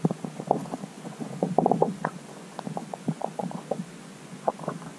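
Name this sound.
underwater knocks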